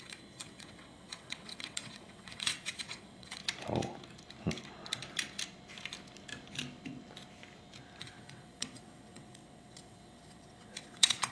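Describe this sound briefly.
Small plastic Lego pieces clicking and clattering as hands fit a minifigure into the rally car's cockpit and press the bricks together. Irregular light clicks throughout.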